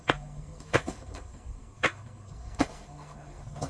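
Kitchen knife slicing red onion on a wooden cutting board: about half a dozen sharp knocks of the blade on the board, unevenly spaced.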